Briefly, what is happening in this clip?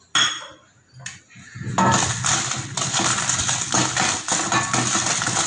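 A spoon stirring whole dried red chillies in a dry stainless steel pan.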